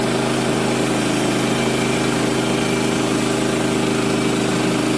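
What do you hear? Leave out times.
Woodland Mills HM130MAX portable band sawmill running at a steady pitch, its gas engine driving the band blade as the saw head travels along a Douglas fir timber.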